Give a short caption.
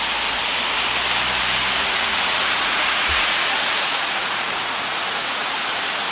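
Downtown street traffic: a steady wash of city traffic noise.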